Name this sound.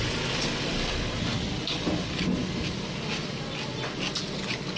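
eating sounds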